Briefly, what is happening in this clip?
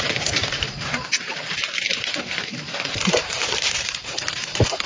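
Fresh coconut palm leaves rustling and crackling as they are folded and woven by hand.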